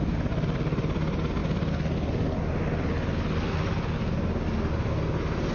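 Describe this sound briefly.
Steady, loud drone of aircraft running on a carrier flight deck, with helicopter rotor and engine noise and a deep constant hum.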